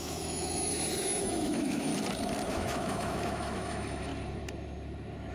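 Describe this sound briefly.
Turbine engine of a radio-controlled F-15 model jet whining as the jet lands and rolls out along the runway.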